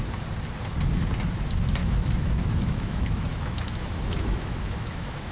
Moabit, Berlin, Germany - Moabit gets struck by lightning
Beside the lightning that struck this quartiers backyard while a thunderstorm passes Berlin, you hear the permanent rumbling sound of thunder from far away and rain noises with increasing volume
1 July 2012